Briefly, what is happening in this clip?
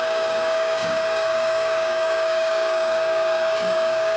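Two-post car lift's electric hydraulic pump motor running steadily with a high whine as it raises the car.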